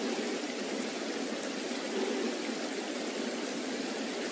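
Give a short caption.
Steady rushing of flowing creek water.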